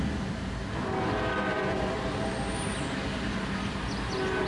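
Locomotive air horn sounding a long blast about a second in and starting another near the end, over the low rumble of a train. Faint bird chirps near the end.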